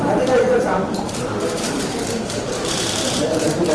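Several people talking at once in a busy room, with a few sharp clicks among the voices.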